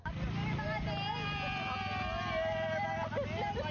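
Small motorcycle engine of a sidecar tricycle running as it drives along, with voices calling out over it. The engine comes in a moment after the start.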